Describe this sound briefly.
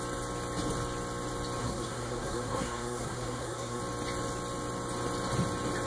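Low, steady electrical hum, with a few faint, brief sounds over it.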